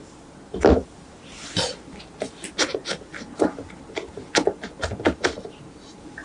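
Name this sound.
knife cutting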